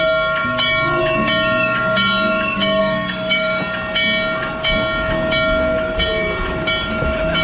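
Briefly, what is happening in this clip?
N&W Class J No. 611 4-8-4 steam locomotive standing idle.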